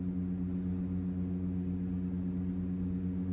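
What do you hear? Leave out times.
The Twin Otter's two Pratt & Whitney PT6A turboprop engines and propellers drone steadily, heard from inside the cockpit, as the aircraft makes its final approach and lands.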